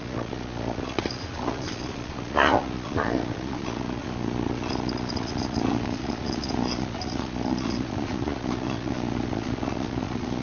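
Kitten purring faintly and steadily while curled up against a person, with two brief sounds about two seconds in.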